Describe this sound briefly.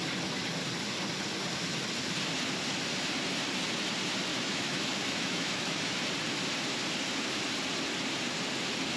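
Shelled corn pouring from a grain auger into a semi grain trailer over the steady running of the machine's engine, a loud rushing hiss.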